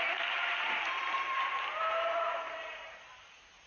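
Audience cheering and applauding, with a few drawn-out shouts, dying away over the second half.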